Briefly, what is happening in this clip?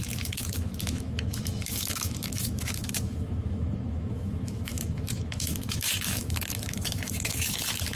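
Foil wrapper of a Pokémon trading card booster pack crinkling and tearing open, with sharp crackles.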